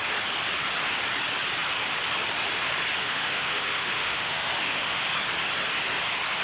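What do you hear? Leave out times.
Steady rush of flowing water, even and unbroken, with a faint high thin whine that fades in and out.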